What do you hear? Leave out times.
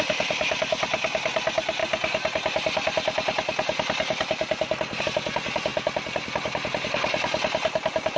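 Engine-driven homemade circular sawmill running steadily while its large blade rips a waru log lengthwise.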